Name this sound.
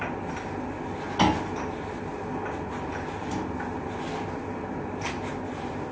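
valve work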